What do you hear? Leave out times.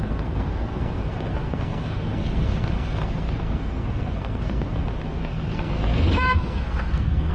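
Rainy city street ambience: a steady hiss of rain and car traffic on wet roads over a low rumble.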